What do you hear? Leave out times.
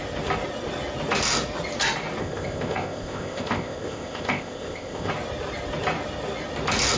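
Nayler hot-tube oil engine running, its inlet valve seats repaired and exhaust valve clearances freshly set: a steady mechanical clatter.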